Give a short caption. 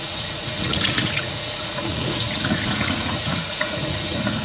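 Tap water running steadily into a stainless steel sink, while gloved hands squeeze and wring a soaked sponge under the stream.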